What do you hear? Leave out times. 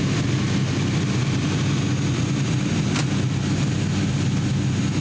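Steady drone of an ATR 42-600's turboprop engines and propellers in flight, heard from inside the passenger cabin: a constant low hum made of several steady tones.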